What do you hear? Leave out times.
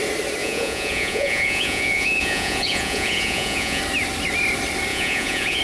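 Small birds chirping and singing in short, repeated phrases over a steady background of outdoor noise with a faint low hum.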